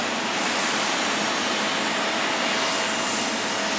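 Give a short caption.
Jet airliner engines running: a steady rush of noise with several held tones.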